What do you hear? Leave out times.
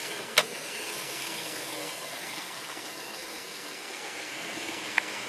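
Vintage Bachmann HO scale model train running steadily past on the track, a continuous whir of motor and wheels on the rails, with a few short sharp clicks scattered through it.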